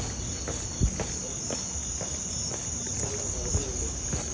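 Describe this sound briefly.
Night insects, crickets among them, chirping in a steady high-pitched trill.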